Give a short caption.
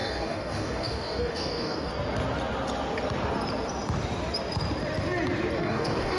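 A basketball bouncing on a hard tiled floor during live play in a large echoing hall, with sharp knocks and short squeaks over the voices and shouts of players and spectators.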